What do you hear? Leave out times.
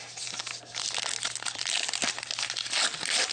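A baseball card pack's plastic-foil wrapper crinkling and crackling as it is handled and pulled open by hand.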